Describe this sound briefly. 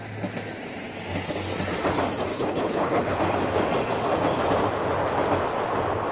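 Three-car diesel railcar set (JR Shikoku KiHa 185 series with a KiHa 32) passing over a steel girder bridge.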